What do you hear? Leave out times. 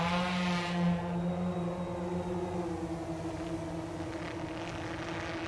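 Propellers of a Freefly Alta heavy-lift multirotor drone humming steadily in flight.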